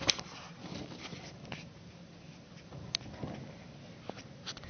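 A few scattered sharp clicks and taps, spaced about a second apart, over a quiet room.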